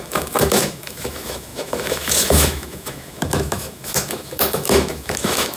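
Scissors cutting along the taped edge of a cardboard box: a string of irregular sharp snips and clicks with cardboard and tape crinkling.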